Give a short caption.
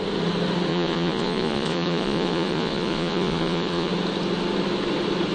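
Microwave oven powered up with its cover off, its cooling fan motor running with a steady hum and whir. The magnetron's high-voltage transformer gets no power, which the repairer puts down to a control board fault, so the oven runs without heating.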